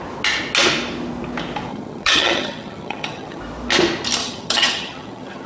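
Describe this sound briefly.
Sharp metal clanks and clinks, several in quick clusters, some ringing briefly, as the crankshaft main bearing caps and their bolts are worked loose and lifted off a stripped-down engine block.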